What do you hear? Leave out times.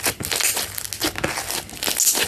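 Hands squeezing, stretching and pressing a large mass of fluffy slime mixed with foam beads, making irregular bursts of squishing and sticky crackling, with short quiet pauses between handlings.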